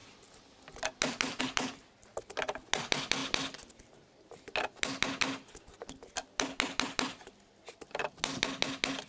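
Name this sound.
hand tool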